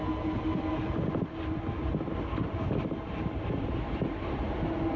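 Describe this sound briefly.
Alstom NS-16 rubber-tyred metro train running between stations, heard from inside the car: a steady whine with several pitches over a dense running rumble.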